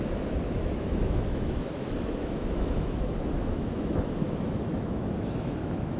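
Steady rumbling wind noise on the microphone, mixed with the wash of surf.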